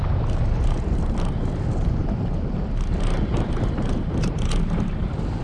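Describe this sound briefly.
Wind buffeting the microphone of a bike-mounted camera during a fast bicycle descent on a paved road: a steady low rumble.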